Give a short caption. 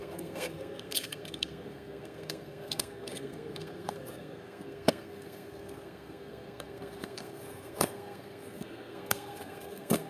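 Snap-off utility knife slitting packing tape on a cardboard box, with irregular sharp clicks and scrapes as the blade and box are handled, over a steady low hum.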